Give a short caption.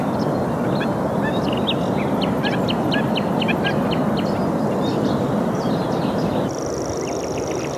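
Several wild birds calling in a marsh.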